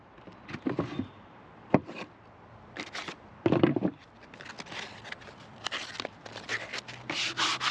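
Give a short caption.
Hand sanding plywood with a sheet of sandpaper.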